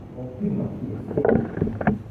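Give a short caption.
Sabre fencing drill.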